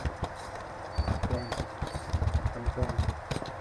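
Computer keyboard typing: quick runs of keystrokes in three bursts as short words are typed, with pauses between them.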